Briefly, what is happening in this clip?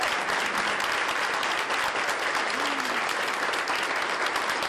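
Audience applauding, a loud, steady mass of clapping with a few voices heard through it.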